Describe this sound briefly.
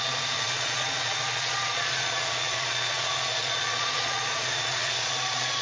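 Rubbing and scraping on wood, as dried glue squeeze-out is cleaned off a maple tabletop.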